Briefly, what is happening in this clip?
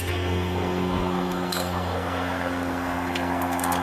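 A motor running at a constant speed: a steady droning hum that starts suddenly and holds one pitch, with a few light clicks over it.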